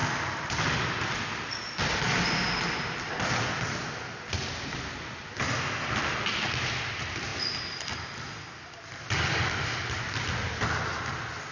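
Volleyballs being served and thudding against the floor and walls of a gym hall, several sharp hits a few seconds apart over a steady echoing din.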